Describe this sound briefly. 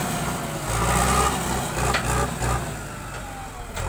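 JCB 3DX backhoe loader's diesel engine working under load as the front bucket pushes and levels soil.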